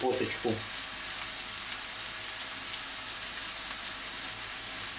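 Diced onion sizzling steadily as it fries in a skillet, with a short spoken word at the start.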